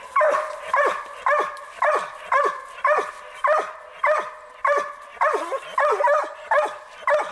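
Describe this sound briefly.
Squirrel dog tree-barking.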